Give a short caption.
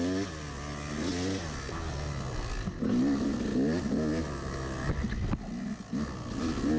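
Yamaha YZ250 single-cylinder two-stroke dirt bike engine revving up and down over and over under load on a trail ride. The rider says its clutch and top end are worn out.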